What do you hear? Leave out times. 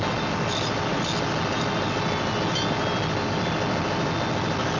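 An engine idling steadily and loudly, with a few faint clicks over it.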